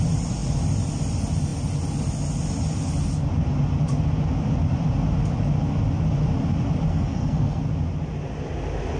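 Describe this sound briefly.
A paint spray gun hisses as it sprays clear coat.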